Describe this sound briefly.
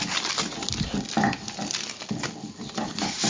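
Kitchen handling sounds while preparing pempek dough: repeated clinks and knocks of a stainless steel pot and utensils, with crinkling of plastic seasoning packets.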